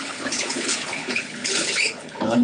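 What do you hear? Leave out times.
Water running from a tap into a sink, a steady rush.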